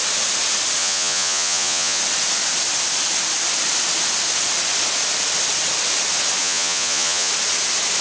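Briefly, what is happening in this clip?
Man-made waterfall pouring down artificial rockwork into a shallow pool: a steady, even rush of falling water.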